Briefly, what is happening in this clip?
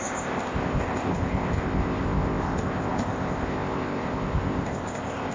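Class 59 diesel locomotive's EMD two-stroke V16 engine running steadily as it pulls away, heard as a low rumble under a faint steady hum.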